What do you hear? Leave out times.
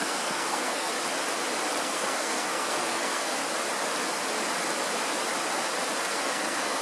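Mountain stream rushing over a small rocky rapid, a steady, unbroken rush of water.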